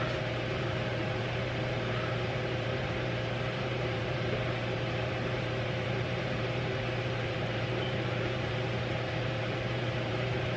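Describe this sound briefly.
Electric fan running steadily: an even whooshing noise with a low motor hum and a faint steady tone over it.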